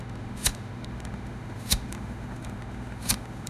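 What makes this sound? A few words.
clicks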